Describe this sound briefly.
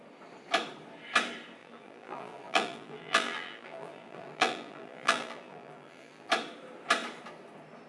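Plate-loaded weight machine clacking during reps.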